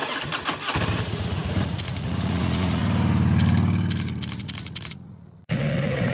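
Motorcycle engine running, swelling in loudness to a peak a little past the middle, then fading away and cutting off suddenly just before the end.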